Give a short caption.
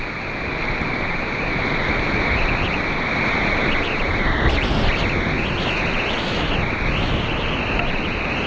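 Whitewater rapids rushing.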